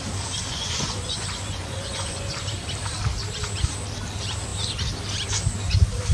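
Mostly near silence with faint scattered clicks, then a few soft low thumps near the end.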